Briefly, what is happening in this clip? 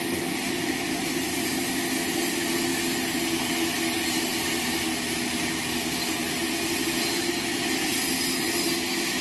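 Electric horizontal band sawmill running steadily, its band blade sawing lengthwise through a log on the rail carriage, a constant hum under a high hiss.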